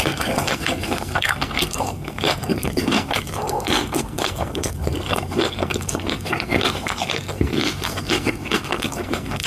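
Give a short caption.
Close-miked eating of a double bacon cheeseburger: bites and continuous chewing, full of small crunches and wet mouth clicks throughout.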